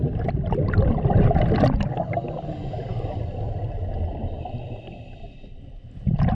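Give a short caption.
Muffled underwater water noise as a camera is carried through lake water by a swimming diver.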